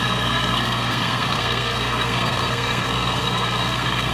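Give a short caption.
A steady low mechanical hum with a hiss over it.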